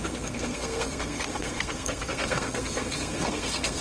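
Husky puppy panting faintly close to the microphone, with a few small clicks.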